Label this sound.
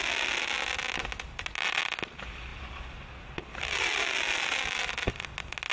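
firework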